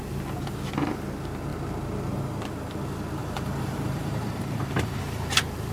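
The barge's 110 hp six-cylinder Mercedes diesel idling steadily, heard from inside the cabin, with a few sharp clicks near the end.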